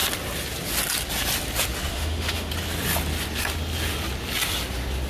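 Bubble wrap and packing paper crinkling and rustling in quick, irregular crackles as a metal exhaust pipe is lifted out of its cardboard box, with a low steady hum underneath from about one and a half seconds in.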